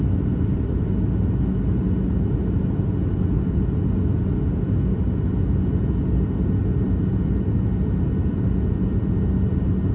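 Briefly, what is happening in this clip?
Cabin noise of a Boeing 737-700 on approach, heard from a window seat beside the wing and its CFM56-7B engine: a steady low rumble of airflow and engine with a constant hum, unchanging throughout.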